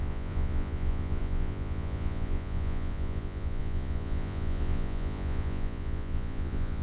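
Wind rushing over the microphone of a Husqvarna Norden 901 riding at steady road speed, with the bike's parallel-twin engine running steadily underneath.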